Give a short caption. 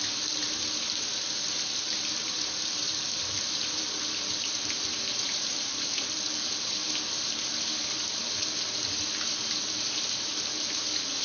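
A steady spray of water hitting the metal lid and front panel of a gas grill, a constant splashing hiss.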